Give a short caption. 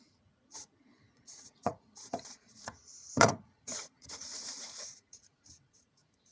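Hand-operated metal hair clipper being worked by squeezing its handles.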